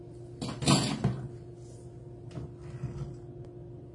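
Kitchen handling noises: a short loud clatter about a second in, then a few lighter knocks and rustles, over a faint steady hum.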